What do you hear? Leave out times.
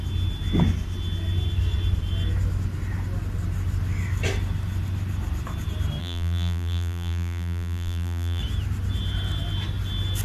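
A dark green crayon scratching and rubbing on paper as it colours in a drawn numeral, over a steady low hum. High short chirps come and go through the first part.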